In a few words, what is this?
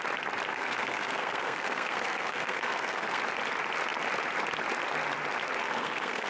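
applause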